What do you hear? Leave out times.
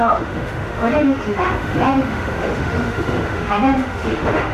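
Recorded onboard train announcement in Japanese, naming the next stop and the connecting lines. It plays over the steady running noise of an E531-series commuter train on the rails.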